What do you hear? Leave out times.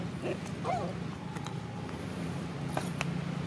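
A road vehicle passing by.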